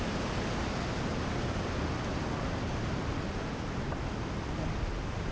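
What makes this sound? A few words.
creek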